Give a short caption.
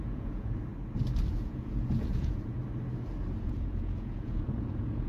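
Car driving along a road, heard from inside the cabin: a steady low rumble of engine and tyre noise.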